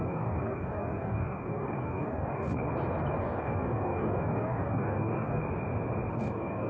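Fighter jet engine noise: a steady, even rumble of jet exhaust that swells slightly toward the middle and eases off a little near the end, with no distinct tones.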